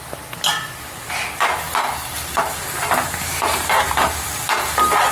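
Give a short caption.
A metal spoon stirring capsicum and tomato curry in a metal pan.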